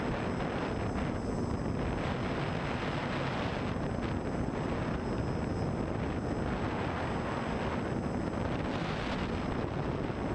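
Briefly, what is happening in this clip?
Onboard sound of an FPV quadcopter in flight: its T-Motor brushless motors and propellers give a steady rushing whir with a thin high whine.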